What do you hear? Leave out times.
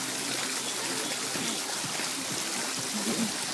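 Steady wash of swimming-pool water stirred by people wading and moving in it.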